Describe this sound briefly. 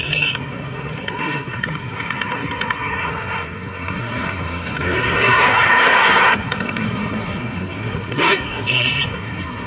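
Road traffic with vehicle horns honking several times.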